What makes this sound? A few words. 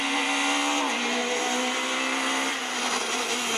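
rally car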